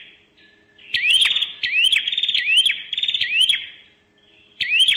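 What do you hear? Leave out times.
Ashy tailorbird (prenjak) calling fast and loud.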